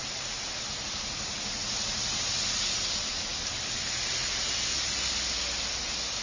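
Heavy rain pouring steadily onto a paved street: a dense, even hiss with no breaks, over a faint low hum of traffic.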